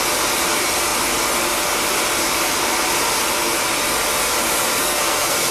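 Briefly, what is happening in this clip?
Gas welding torch flame hissing steadily as it is played on a bell, heating the metal for silver brazing of its cracks.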